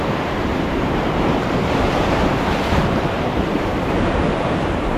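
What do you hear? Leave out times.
Sea surf breaking and washing over a rocky shoreline, a steady rush that swells and eases with the waves, with wind buffeting the microphone.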